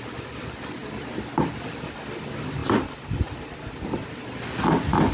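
A kitchen knife chopping on a cutting board while onion and garlic are being cut: single knocks about one and two and a half seconds in, then a quick run of four or five chops near the end.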